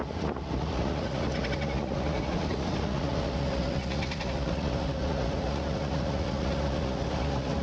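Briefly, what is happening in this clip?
Volvo B9TL double-decker bus's engine cooling fan whining loudly over the engine and road noise, heard inside the upper deck.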